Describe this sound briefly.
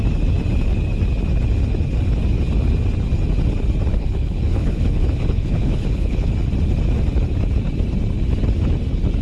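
Loud airflow and jet engine noise around a large jet's main landing gear during a touch-and-go: a steady heavy rumble.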